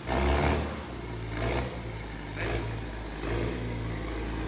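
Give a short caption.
Claas Xerion tractor engine running with its exhaust removed, open and loud.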